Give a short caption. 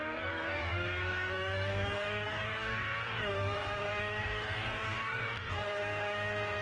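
Carburetted Honda CBR600 F4 inline-four race bike at full race pace, heard from on board.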